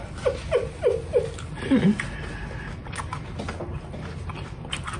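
A woman laughing under her breath, a run of about five short falling 'hm' chuckles and one more about two seconds in, then quiet chewing of food with small wet mouth clicks.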